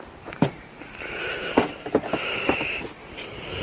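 A few faint, short knocks as a plastic car bumper is handled and set down onto a wooden stand.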